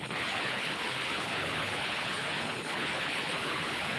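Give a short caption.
Handheld gas torch burning with a steady, loud hiss, dipping briefly a few times.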